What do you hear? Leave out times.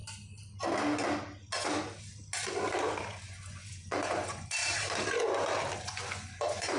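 Steel spoon and perforated ladle scraping and knocking against the inside of an aluminium pressure cooker while stirring rice and vegetables in water.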